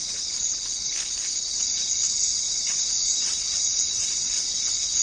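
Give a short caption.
Steady high-pitched buzzing chorus of night insects in tropical rainforest.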